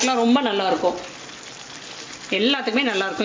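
A woman speaking in two short phrases, with a faint sizzle from the gravy simmering in the pan in the pause between them.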